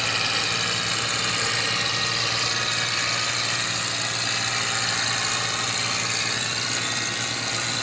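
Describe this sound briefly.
Heavy farm machine's engine running steadily as it works through brush.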